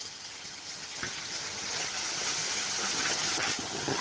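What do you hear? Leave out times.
Dry leaves and branches rustling and crackling.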